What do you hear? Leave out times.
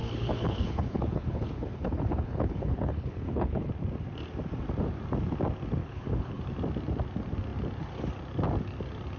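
Honda SH150i scooter's single-cylinder four-stroke engine running on the move.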